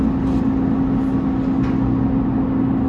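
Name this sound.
machine hum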